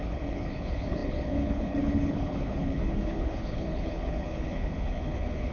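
Union Special 35800 feed-off-the-arm industrial sewing machine running steadily, a fast even mechanical rattle over a constant motor hum, while stitching a double seam in denim.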